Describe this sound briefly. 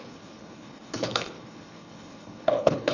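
Typing on a computer keyboard in short bursts of key clicks with pauses between, as shell commands are entered one at a time.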